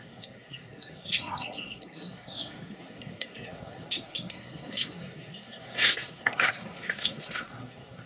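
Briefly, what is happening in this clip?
Irregular metal clicks and clinks of roof-rack latch bolts and lock nuts being handled and fitted into the rack's metal side panel.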